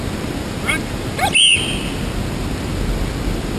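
A single short blast on a dog-training whistle about halfway through, one steady high note: the recall cue that calls the dog in to sit in front of the handler.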